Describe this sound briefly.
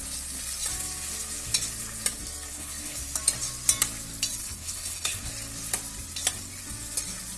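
Chopped green capsicum and onions sizzling in oil in a steel pot, stirred with a steel spoon that clicks and scrapes against the pot at irregular moments.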